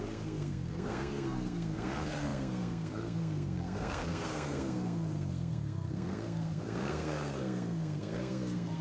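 A Yamaha R15 V3's 155 cc single-cylinder engine is revved several times through a Prospeed Black Carbon full-system aftermarket exhaust with a carbon-fibre muffler. On each throttle blip the pitch rises, then falls back toward idle.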